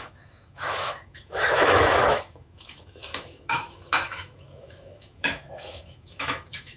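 A child slurping ramen noodles, loudest a bit under one and a half seconds in, followed by several sharp clinks of metal chopsticks and a spoon against the bowl.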